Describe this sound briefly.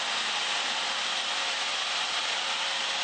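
Ridgid 1/2-inch variable-speed corded drill running steadily, its trigger held by a Velcro strap, driving a 6-inch hole saw down through plywood.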